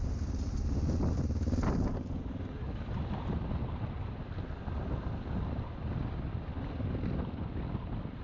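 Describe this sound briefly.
Adventure motorcycle running while riding off-road, engine noise mixed with wind buffeting the microphone.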